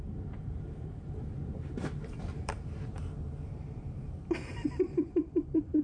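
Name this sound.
wind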